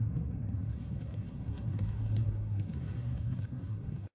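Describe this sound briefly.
Car cabin noise while driving slowly: a steady low engine and road rumble.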